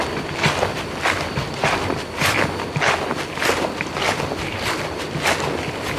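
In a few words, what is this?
footsteps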